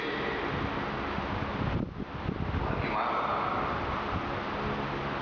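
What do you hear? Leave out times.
A man speaking through a microphone and public-address system, with a steady low rumble of room noise under his voice.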